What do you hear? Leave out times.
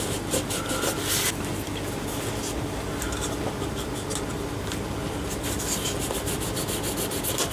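A wipe rubbed back and forth over a circuit board in irregular strokes, cleaning up the freshly reflowed solder joints of a RAM chip, with small clicks in between.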